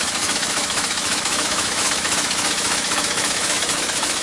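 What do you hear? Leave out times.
Engine of a 1902 Wolseley veteran car running steadily as the car drives along, a fast, even run of firing beats.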